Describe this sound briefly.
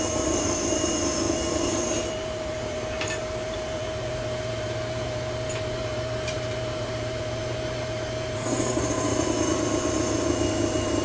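Minleaf ML-MS1 mini table saw's small 480-watt motor running with a steady whine as its blade rips thin wood, fir strip and 10 mm plywood.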